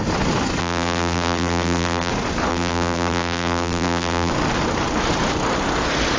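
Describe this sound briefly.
Bajaj Pulsar 220F's single-cylinder engine running under way, mixed with heavy wind rush over the microphone.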